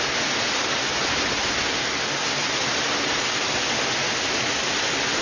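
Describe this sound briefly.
An 80-foot waterfall plunging into its plunge pool: a steady, loud rush of falling water.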